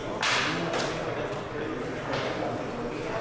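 Carom billiard balls rolling after a three-cushion shot, with a sharp click about half a second in and fainter knocks near the middle and just before the end as they strike each other and the cushions.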